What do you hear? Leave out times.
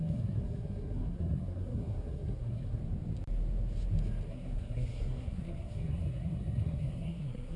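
Low, steady rumble of a Mercedes-Benz E350 driving slowly, its engine and tyres heard from inside the cabin.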